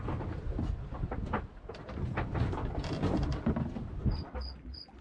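Rumbling noise with scattered knocks and clicks. About four seconds in, a cricket starts chirping, short high chirps about three a second.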